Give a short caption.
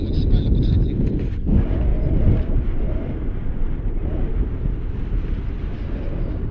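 Wind buffeting the microphone: a loud, surging rumble of noise.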